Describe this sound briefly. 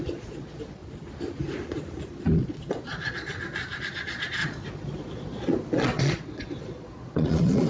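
Teeth being scrubbed with a toothbrush, a rough brushing hiss that comes and goes in short spells.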